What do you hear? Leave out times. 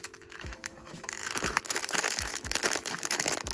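Foil blind bag crinkling and crackling as it is pulled out of a cardboard blind box and handled.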